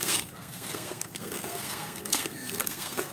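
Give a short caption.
Dry sand-and-cement clumps crushed and crumbled between bare hands, the loose grains spilling back into the tub: a steady gritty hiss broken by many irregular sharp crackles.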